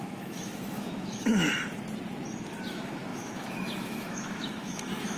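Steady outdoor background noise, broken about one and a half seconds in by a short, loud human vocal sound close to the microphone that falls in pitch, like a brief cough or grunt.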